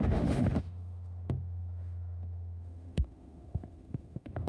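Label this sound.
helicopter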